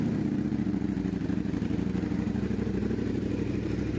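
Ducati Panigale V4S's 1103 cc V4 engine idling steadily through a full-system titanium Akrapovič exhaust. The idle is loud, with no revving.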